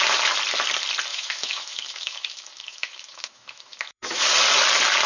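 Food frying in hot oil: a dense sizzle with scattered crackles, loud at first and fading, cut off abruptly about three and a half seconds in, then a second burst of sizzling starts at once.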